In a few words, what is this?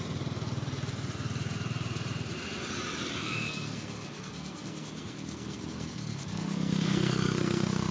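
motor vehicle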